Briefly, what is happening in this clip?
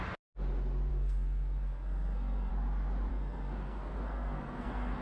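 Busy street ambience.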